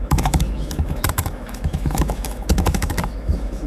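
Typing on a computer keyboard: quick runs of key clicks in a few bursts, near the start, about a second in and again around three seconds in.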